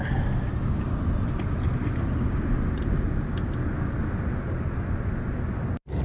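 Wind buffeting the microphone: a steady low rumble with no pitch to it, cut off for an instant by a brief dropout near the end.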